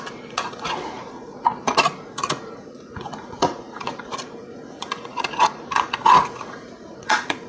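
Irregular clicks, taps and scrapes of a serrated knife levered in the pull ring of a metal soup-can lid, metal knocking on metal, over a faint steady hum.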